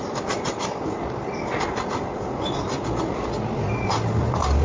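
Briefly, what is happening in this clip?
Pointed gourd (potol) being sliced by hand on a boti, a fixed upright curved blade: a string of irregular crisp cuts, some coming in quick runs.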